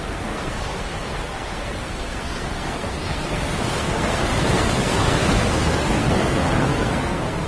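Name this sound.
water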